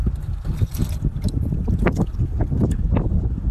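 Cooked shellfish in spicy sauce pulled and torn apart by hand: irregular wet clicks and cracks of shell. A steady low wind rumble on the microphone runs underneath.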